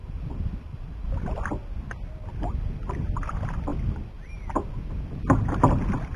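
Kayak being paddled: a double-bladed paddle splashing through the water in uneven strokes, with several sharp knocks of the paddle shaft against the plastic hull, the loudest cluster near the end, over a steady low rumble.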